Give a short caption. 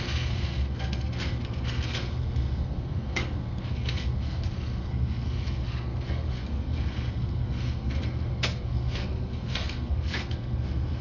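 Foam block rubbing and scraping as it is turned against the taut wire of a hot-wire foam cutter, with scattered small clicks and snaps as the wire works through the glued seams, over a steady low hum.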